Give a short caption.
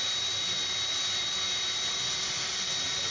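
Cordless drill running steadily in plain rotary mode, with no hammer action, as a Dart multipurpose bit grinds down through a 20 mm cast iron manhole cover, with a steady high whine throughout.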